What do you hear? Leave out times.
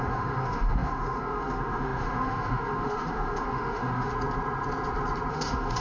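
A steady motor hum with several fixed tones, with a few soft low knocks and faint clicks over it.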